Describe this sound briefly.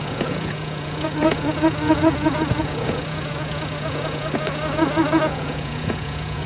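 Insects chirping in a steady high-pitched drone.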